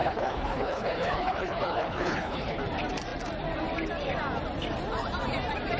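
Crowd of spectators chattering: many overlapping voices at once, with no single speaker standing out.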